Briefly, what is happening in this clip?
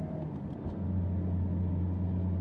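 Car engine and road noise heard inside the cabin while driving.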